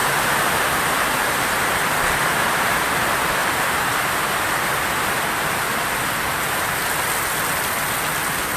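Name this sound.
rain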